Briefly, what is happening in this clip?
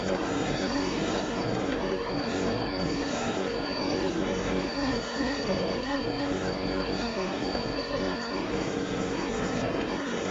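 Steady hum of an LP8010 10-watt CO2 galvo laser marking system, with several low steady tones.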